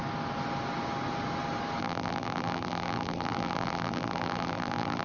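Desktop PC fans through the case's mesh side panel: the AMD A10-5800K's stock CPU cooler fan and a blue-lit intake case fan running under full Prime95 load. A steady airy whoosh with a thin, constant whine.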